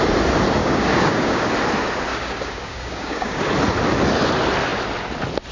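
Sea surf breaking and washing up over a pebbly beach, the foam rushing in around the feet. It is loud at first, eases about two and a half seconds in, surges again with the next wave, and drops out briefly near the end.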